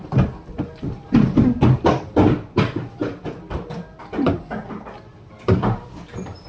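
A run of short clicks and knocks from a red paper drink cup being handled and tipped up to drink from.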